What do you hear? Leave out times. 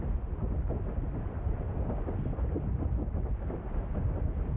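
Wind rumbling on the microphone, with water rushing and splashing against a Windsurfer LT board sailing fast through choppy sea.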